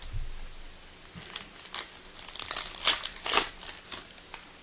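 Trading-card pack wrapper crinkling and tearing as a pack is opened, in a string of short crackles, after a soft low thump at the start.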